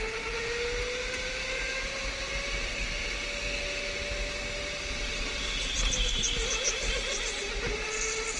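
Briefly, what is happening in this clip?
Electric go-kart motor whining, its pitch slowly rising and falling as the kart speeds up and slows through the corners, over a steady rush of wind and tyre noise.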